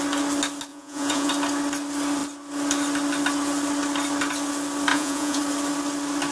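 Metal spatula scraping and ticking against an iron tawa as mutton mince is stirred and fried, over a steady hum.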